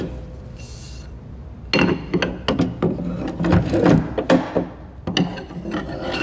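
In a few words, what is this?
machine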